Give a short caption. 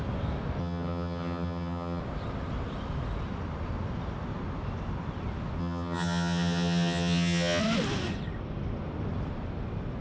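Steady low rumble of outdoor city traffic.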